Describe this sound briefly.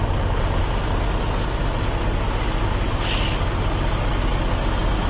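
Freightliner Cascadia semi tractor's diesel engine running at low revs, a steady rumble, as the truck slowly reverses a trailer.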